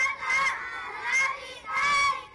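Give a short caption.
A group of children shouting a call together in a series of loud phrases: the kick-off call that starts the fireworks display.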